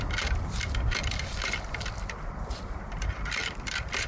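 Ramrod being driven down the barrel of a 20-gauge flintlock muzzleloading shotgun to pack the wads tight over the powder charge: a few sharp, irregularly spaced knocks as it strikes home.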